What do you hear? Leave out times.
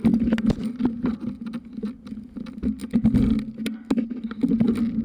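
Riding noise from a moving bicycle on a camera mic, wind rushing over the microphone.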